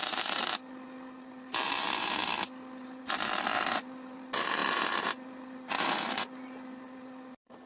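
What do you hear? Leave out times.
MIG welder laying a series of tack welds on steel square tubing.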